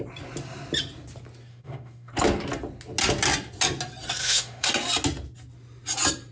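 Rolled sheet-metal cylinder squeaking, scraping and clanking against the steel rollers of a hand slip roll as it is slid off the machine. A run of sharp knocks and scrapes starts about two seconds in.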